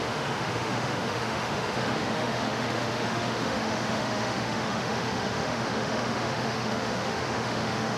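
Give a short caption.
Car engine on a chassis dyno.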